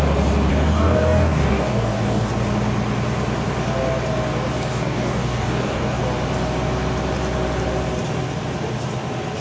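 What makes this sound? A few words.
bus engine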